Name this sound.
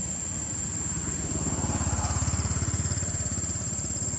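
vehicle engine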